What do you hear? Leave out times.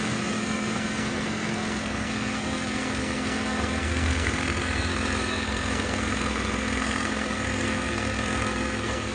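A steady, unchanging hum from a running electric motor or fan, with a low pitched tone under a faint hiss.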